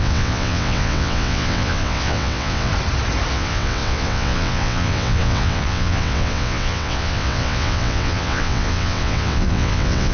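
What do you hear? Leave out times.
Rain falling steadily onto standing water, dense drops splashing on the flooded surface, with a low rumble underneath that swells now and then.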